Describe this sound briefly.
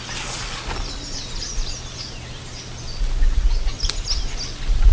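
Cucumber vines rustling as they are pushed aside, with a few sharp snaps as the cucumber is cut free.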